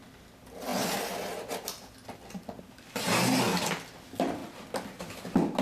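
Box cutter slicing along the packing tape of a cardboard box in two scraping strokes, followed by several sharp cardboard knocks as the flaps are pulled open, the loudest a little before the end.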